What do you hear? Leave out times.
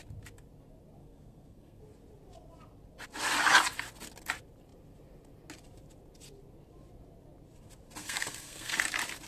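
A soaked chunk of dusty concrete being squeezed and crumbled by hand in water, making wet, gritty crunching and crackling. The crunching comes in bursts.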